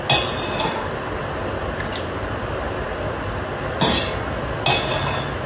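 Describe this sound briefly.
A steel ladle clinking against a steel pot as melted ghee is scooped out and poured into a plastic measuring cup.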